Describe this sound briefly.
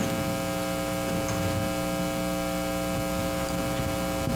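Low, steady electrical mains hum in a quiet room.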